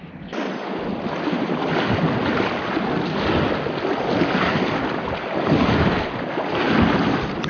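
Fast-flowing river water rushing and splashing close to the microphone, with wind buffeting it. It starts suddenly about half a second in, after a quieter moment.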